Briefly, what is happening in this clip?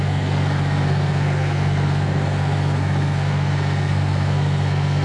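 Continuous roar of a ruptured natural-gas main burning, mixed with the running engines of fire apparatus.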